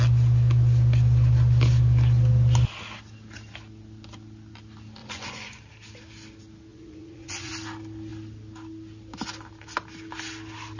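A steady low hum that cuts off suddenly about two and a half seconds in, followed by soft, scattered rustling and crinkling of cork fabric being handled.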